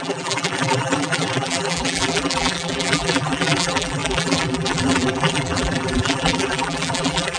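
Rain beating on a windowpane: a dense, irregular patter of drops ticking on the glass over a steady wash of rain.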